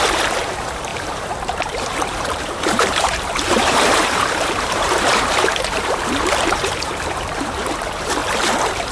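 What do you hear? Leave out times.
A brook babbling.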